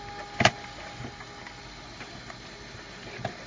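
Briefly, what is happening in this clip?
A handful of sharp clicks and taps.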